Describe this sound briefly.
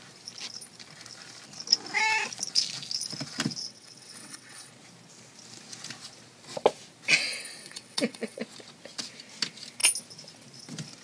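Siamese kittens play-fighting in a wicker basket.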